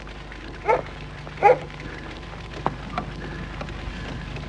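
A dog barking: two short barks about a second in, and another near the end, over a steady background hiss.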